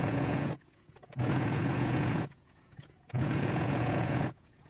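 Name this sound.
serger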